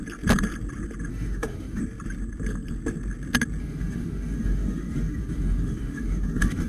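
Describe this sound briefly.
Mountain bike riding a snowy, muddy woodland trail, heard through a camera mounted on the bike or rider: a steady low rumble of tyres and vibration, with several sharp knocks as the bike jolts over bumps.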